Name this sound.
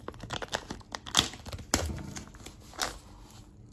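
plastic wrap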